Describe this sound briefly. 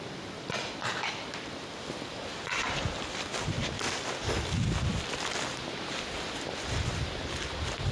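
Paintball markers firing in short bursts of quick pops, with pauses between volleys and a few single shots.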